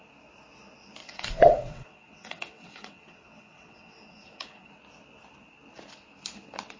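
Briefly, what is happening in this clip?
Thin paper crinkling and tearing in short, scattered crackles as small folded paper packets are unwrapped by hand.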